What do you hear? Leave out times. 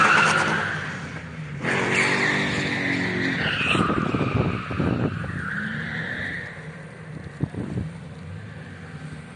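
A car drifting.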